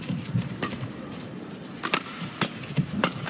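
Badminton rally: rackets strike a feather shuttlecock with about five sharp cracks, spaced roughly half a second to a second apart. Players' feet thud on the court underneath.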